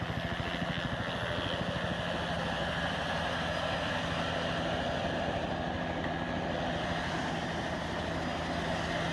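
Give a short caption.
Helicopter running steadily on the ground, its engine and rotor loud and even throughout.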